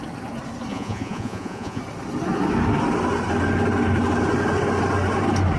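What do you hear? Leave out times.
Yamaha 150 HP V6 two-stroke outboard (OX66 Saltwater Series II) running in the water, with its engine note stepping up and down in speed a few times.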